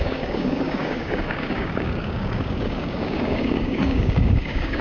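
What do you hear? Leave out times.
Mountain bike rolling fast downhill on a loose gravel trail: tyres crunching over gravel and the bike rattling over bumps, with wind rushing over the camera microphone. Several sharp knocks come from hard hits along the way.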